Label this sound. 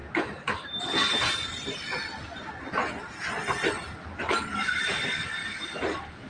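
train wheels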